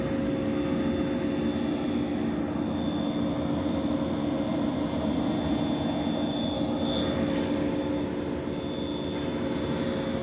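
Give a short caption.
Repaired 40-horsepower DC motor test-running on the bench, a steady hum with a constant whine.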